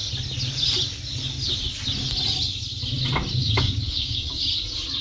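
Birds, likely poultry, chirping and peeping continuously over a steady low rumble, with a couple of faint knocks about halfway through.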